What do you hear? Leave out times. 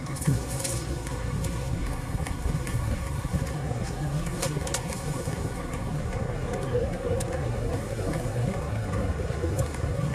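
Car cabin noise while driving: a steady low engine and tyre rumble, rising and falling gently with speed.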